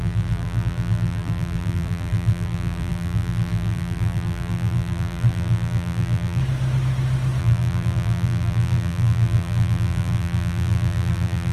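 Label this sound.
mechanical hum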